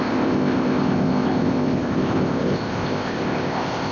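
A train of 3-foot narrow-gauge passenger cars rolling past on the track: steady wheel-on-rail noise with a low hum that eases off about three seconds in.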